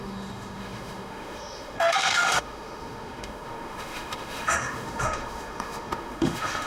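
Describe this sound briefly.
Chopped vegetables tipped from a small bowl into a stainless-steel mixing bowl.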